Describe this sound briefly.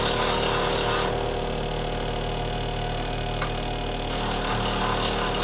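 Bench grinder running with a steady motor hum while a steel chisel blade is held to the spinning wheel to hollow-grind its bevel, giving a steady hissing grind.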